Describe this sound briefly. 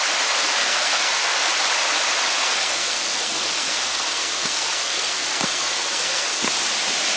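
Shallow rocky river rushing over stones.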